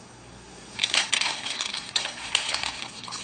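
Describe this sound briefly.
Beagles playing on a hard floor: scuffling and scraping noises in bursts.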